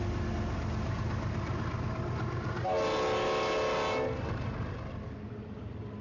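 GE ES44AH diesel locomotive passing close by, its GEVO V12 engine droning steadily over the train's rumble. About two and a half seconds in, one loud blast of its multi-tone air horn lasts about a second and a half, sounded for the grade crossing ahead. After the blast the sound drops to a quieter rumble of railcars rolling past.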